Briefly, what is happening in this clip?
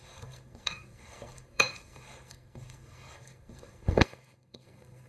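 Slime being kneaded by hand in a glass bowl: faint squishing with several sharp clinks against the glass.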